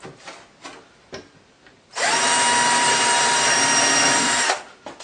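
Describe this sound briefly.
Cordless drill running in three bursts.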